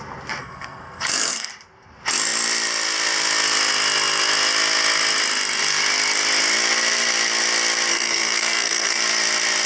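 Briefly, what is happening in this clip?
Corded hammer drill boring a hole into a concrete slab.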